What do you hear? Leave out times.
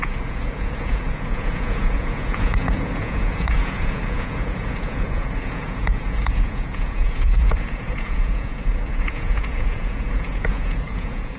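Mountain bike rolling fast down a dirt singletrack, heard from a camera mounted on the bike. Wind rumbles on the microphone under tyre noise, with irregular rattles and knocks as the bike runs over bumps.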